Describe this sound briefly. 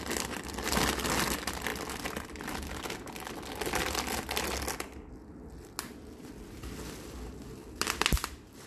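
Plastic packaging, a bag and bubble wrap, crinkling as it is handled and pulled off the toys.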